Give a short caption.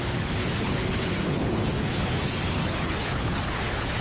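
BMW S1000R's inline-four engine at a steady freeway cruise, its note drifting slightly up and down, under heavy wind rush on the microphone.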